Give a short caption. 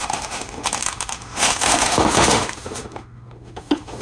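Cardboard LEGO box being pulled open and sealed plastic bags of bricks crinkling as they are tipped out onto a table, in several bursts of rustling.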